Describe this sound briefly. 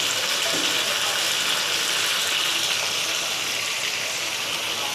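Spiced vegetables sizzling and bubbling steadily in a hot nonstick pan as a little water is added, with a wooden spatula stirring through them.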